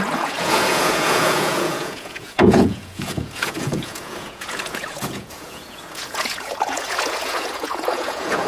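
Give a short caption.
Harbour water and wind noise as a hiss, in stretches that start and stop suddenly.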